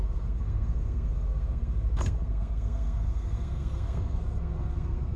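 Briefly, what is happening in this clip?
Volvo EWR170E wheeled excavator's diesel engine and hydraulics running steadily, heard from inside the cab while the arm works.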